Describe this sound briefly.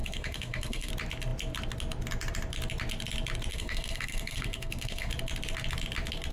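Continuous typing on an OC-62 mechanical keyboard with lubed Cherry MX Black linear switches, a full aluminum plate and GMK ABS keycaps: a dense, unbroken stream of keystroke clacks at an even pace.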